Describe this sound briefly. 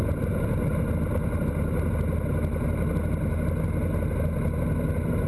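A vehicle's engine running at a steady cruise, mixed with road and wind noise picked up by a camera mounted on the vehicle. It stays even throughout, with no revving or gear changes.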